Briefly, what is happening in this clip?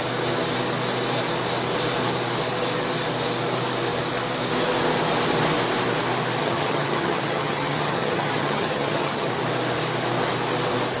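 Sandblaster nozzle blasting abrasive grit onto a glass panel inside a blast cabinet: a steady, unbroken hiss of air and grit with a low hum beneath. The blast is etching a frosted finish into the glass wherever the dried liquid resist does not cover it.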